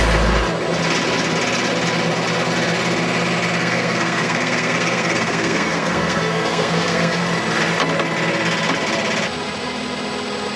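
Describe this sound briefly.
Grape-processing machinery running steadily at the crush pad: the sorting table and conveyor under the destemmer give a continuous mechanical whirr and rattle. The level shifts a few times.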